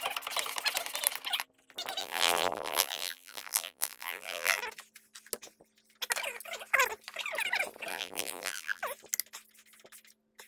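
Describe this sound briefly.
Sped-up hand-tool work: rapid ratchet clicks and clinks of metal tools and parts, pitched up by fast-forwarding into chirpy, squeaky chatter, with short pauses between bursts.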